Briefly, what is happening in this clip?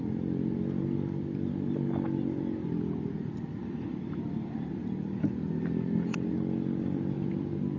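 A motorboat engine running steadily, its pitch drifting up and down and dipping briefly mid-way.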